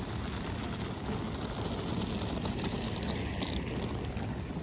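Steady city-street noise on a wet night street: a continuous rushing hiss over a low rumble, with no one speaking close by.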